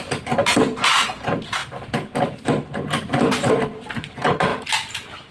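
A hand pop-rivet gun being squeezed again and again, giving a run of sharp metallic clicks and clacks as pop rivets are set into a hardcase lid.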